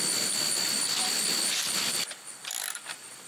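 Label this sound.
ratchet wrench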